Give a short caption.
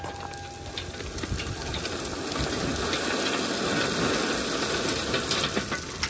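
Crushed rock sliding and spilling out of a tipped dump trailer bed through the open tailgate.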